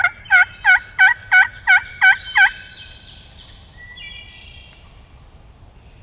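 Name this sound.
turkey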